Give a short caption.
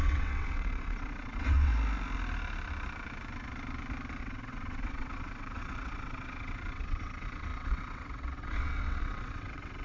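Off-road vehicle engine running at low speed over a bumpy trail.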